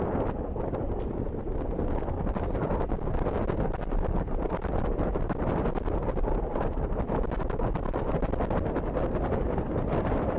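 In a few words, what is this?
wind noise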